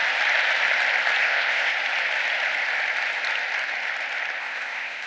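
Audience applauding in an auditorium, a steady clatter of many hands that dies away near the end.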